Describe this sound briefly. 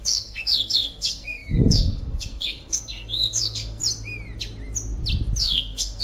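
Birds chirping busily: many quick, high, falling chirps overlapping one another.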